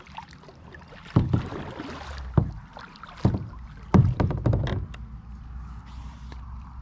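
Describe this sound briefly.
Kayak paddle strokes through the water.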